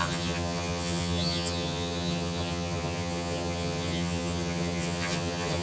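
Outdoor paddock ambience: a steady low rumble with faint shuffling hoof steps of horses on dirt. A bird gives one short whistled call about a second in.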